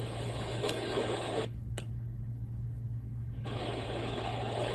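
Retekess V115 portable radio's speaker playing noisy shortwave reception in the 49 m band: hiss and static over a steady low hum, with weak station audio buried in it. Two button clicks come about one and two seconds in. The sound goes dull and muted for about two seconds as the radio retunes from 6000 to 6030 kHz, then the static returns.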